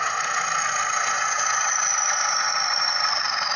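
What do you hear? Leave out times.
Zimo sound decoder in a Bachmann class 20 model locomotive playing class 20 diesel engine sounds through the model's small speaker: a steady, thin engine drone with no bass and a high whine that slowly falls in pitch.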